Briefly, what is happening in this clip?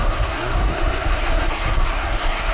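Wind buffeting the microphone of an action camera on a moving bicycle, with a steady, droning hum underneath.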